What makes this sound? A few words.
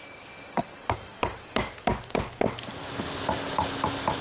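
wood chopping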